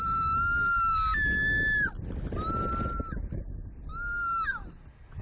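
Riders on a slingshot ride screaming: four long, high-pitched held screams, each about a second, the last ending about four and a half seconds in. Wind rushes over the on-board microphone underneath.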